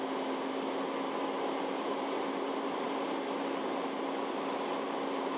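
Fire apparatus engine and pump running steadily under load: a constant hum over an even rushing noise.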